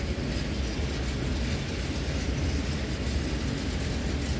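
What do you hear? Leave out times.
A long freight train of open-top gondola wagons rolling past: a steady, low rumble of wheels on the rails, with faint clicking from the wagons.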